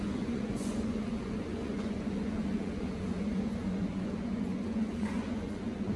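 Steady drone with a low held hum from the stationary R44 subway cars idling at the platform under the terminal roof.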